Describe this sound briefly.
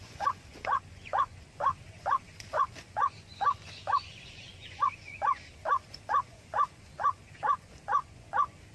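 White-breasted waterhen call.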